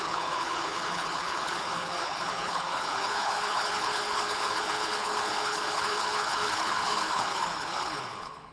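Electric jug blender running steadily as it purées cooked vegetable soup, its motor pitch rising slightly about two and a half seconds in, then switched off near the end with the motor winding down.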